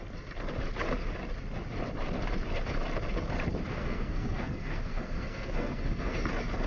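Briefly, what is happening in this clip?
Wind buffeting the microphone over the rattle of a hardtail mountain bike riding down a rocky trail, a steady loud rumble with many small knocks and clatters as the wheels hit rocks.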